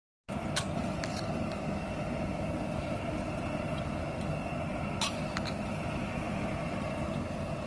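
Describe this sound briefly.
A crawfish boiling pot at a rolling boil over its burner, making a steady, unchanging roar with scattered faint ticks and pops.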